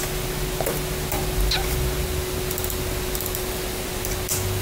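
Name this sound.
computer keyboard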